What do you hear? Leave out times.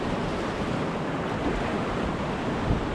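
Whitewater rapids rushing: a loud, steady noise of moving water.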